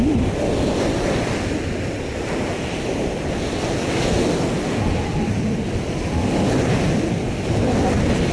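Sea surf breaking and washing up a sandy beach, with wind buffeting the microphone. It swells louder as a wave crashes near the end.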